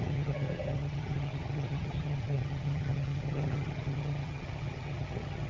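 Heavy diesel machinery engine running at a steady speed, with a strong low hum that eases off about four seconds in.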